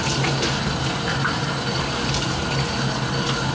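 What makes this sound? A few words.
water tap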